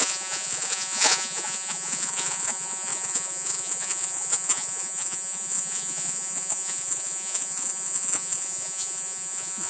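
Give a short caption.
Steady high-pitched insect drone of crickets or cicadas in the forest.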